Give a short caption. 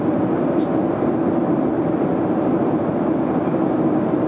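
Steady cabin noise of a Boeing 737 in cruise, heard from a seat over the wing: an even rush of airflow and engine noise with a low hum at its core.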